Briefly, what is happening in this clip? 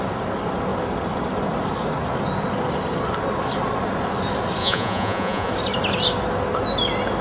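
Steady buzzing of many bees.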